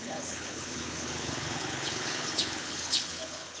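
Street traffic noise with a motorbike engine running steadily, and faint voices in the background.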